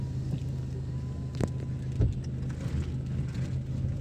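Ford EcoSport heard from inside the cabin while driving: a steady low engine and road hum, with a couple of light clicks about one and a half and two seconds in.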